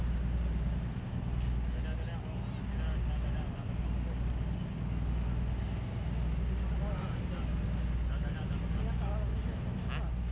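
Passenger ferry's engines droning low and steady inside the cabin, the hum swelling and easing every second or so. Indistinct talking from other passengers sits underneath.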